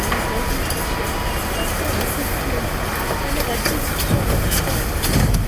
equipment used: Ipod Nano with Belkin TuneTalk
Down the stairs, through the turnstile, and into the metro, off we go.